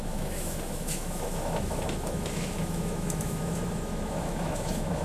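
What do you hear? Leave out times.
BKM 321 trolleybus running along the street, heard from inside.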